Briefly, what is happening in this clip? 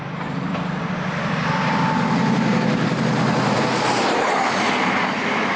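InterCity 125 High Speed Train approaching and passing at speed.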